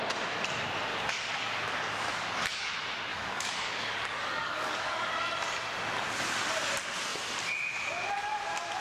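Ice hockey game in a rink: sharp cracks and thuds of sticks and puck against the boards, scattered through a steady wash of arena noise, with short calls from players or spectators in the second half.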